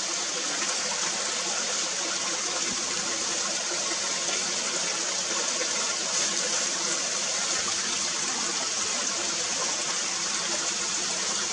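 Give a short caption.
Shallow, rocky stream running over stones.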